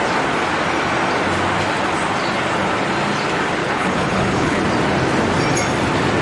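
Steady background noise of a busy street market, an even hum like nearby traffic, with no distinct events.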